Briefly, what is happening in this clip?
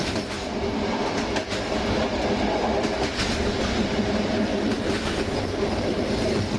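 Passenger train running along the track: a steady rumble of wheels on rail, with clacks as the wheels pass over rail joints.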